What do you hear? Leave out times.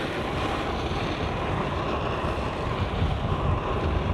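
Urethane skateboard wheels rolling fast over asphalt, a steady rumbling hiss, mixed with wind buffeting the microphone at speed.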